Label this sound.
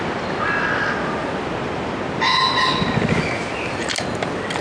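air rifle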